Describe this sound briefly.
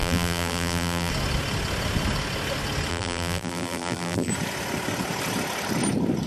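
An engine running steadily at idle, a low hum under a wash of noise.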